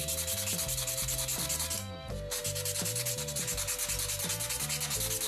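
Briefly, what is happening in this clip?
Fine sandpaper rubbed rapidly back and forth by hand over the hard lacquer coat of a wooden fishing lure. The rubbing comes in several long bouts.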